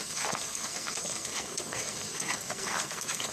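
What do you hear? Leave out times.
Hoofbeats of a shod racking horse ridden at its gait over turf and packed dirt: a quick, continuous run of light clip-clops.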